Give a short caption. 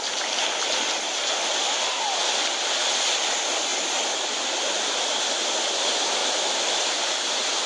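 Surf washing onto a sandy beach.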